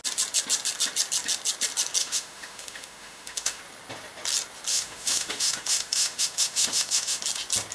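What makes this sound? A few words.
ratchet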